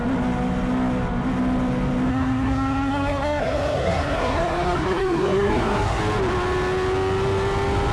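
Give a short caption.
1000cc engine of a Stohr F1000 formula race car, heard onboard at racing speed.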